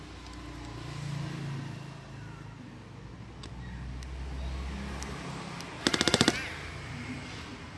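Powered screwdriver driving screws into a cordless drill's plastic housing: a low motor hum, then about half a second of rapid clicking, about a dozen clicks a second, five and a half seconds in and again at the end, as the clutch slips on a tightened screw.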